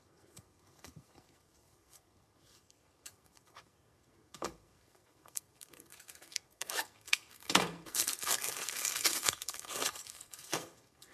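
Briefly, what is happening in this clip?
Soft scrapes and small clicks of plastic as a sleeved trading card is slid into a rigid plastic top-loader.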